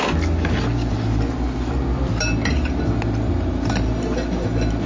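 Tableware being handled: a metal spoon clinking against a glass serving bowl and a plate. A brief clatter comes just after the start, followed by a few sparse, light clinks.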